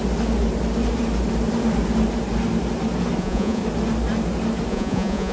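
Combined rice milling machine running, a steady mechanical drone with a low hum that does not change.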